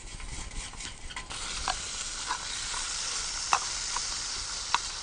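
Bacon sizzling in a cast-iron Dutch oven over a campfire: a steady hiss with scattered pops, coming in about one and a half seconds in after a few light knocks and handling sounds.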